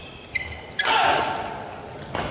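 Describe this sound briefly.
Badminton rally.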